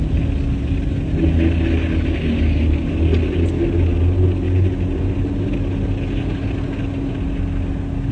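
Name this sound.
vehicle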